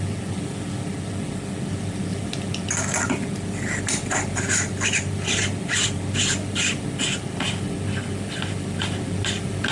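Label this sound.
airsoft shell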